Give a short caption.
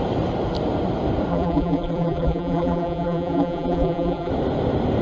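Ocean surf breaking and washing over a rock ledge.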